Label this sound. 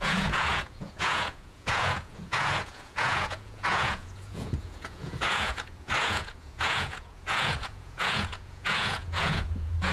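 brush on wool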